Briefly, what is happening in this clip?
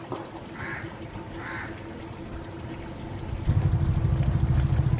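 A metal spatula clinks and scrapes against a pan of simmering chicken curry as it is stirred.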